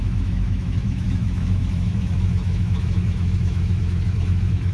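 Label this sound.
car engine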